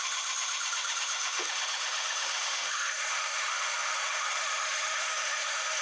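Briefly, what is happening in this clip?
Metal lathe spinning a 15.5 mm twist drill through a steel block: a steady machine whine with the grinding and scraping of the drill cutting steel.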